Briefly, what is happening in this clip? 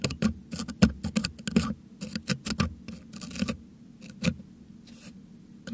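Metal dental hook scraping and picking at the metal grille of a Blue Yeti microphone, prying out crushed meringue, heard right on the microphone.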